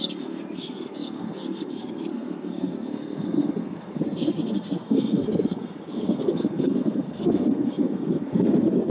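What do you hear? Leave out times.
Birds calling outdoors.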